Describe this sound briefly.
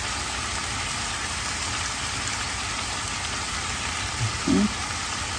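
Sofrito of diced tomato, carrot, celery, bell pepper and onion sizzling steadily in a frying pan.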